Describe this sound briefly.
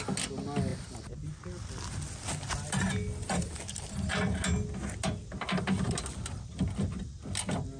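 Hand ratchet wrench clicking in repeated short bursts as its handle is swung back and forth on a rusty bumper bolt.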